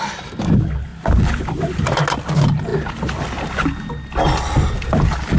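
Small fishing boat's motor running steadily at trolling speed under wind noise, with irregular knocks and clatter from handling gear in the boat, strongest about half a second in, around two seconds in, and near the end.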